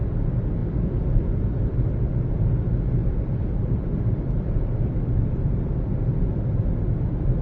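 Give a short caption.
Car driving along the road: steady engine and road noise, heavy in the low end, with a few small bumps.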